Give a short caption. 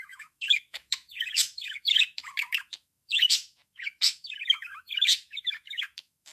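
Male budgerigar warbling: a long, near-continuous chatter of quick chirps, squeaks and clicks, broken by brief pauses.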